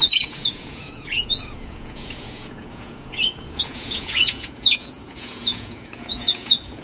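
Caged pet parrots (cockatiels and budgies) chirping in short, scattered calls, some rising and some falling in pitch.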